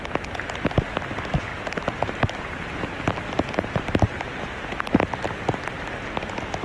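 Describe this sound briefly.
Heavy rain falling on tree leaves: a steady hiss with many sharp individual drops hitting close by.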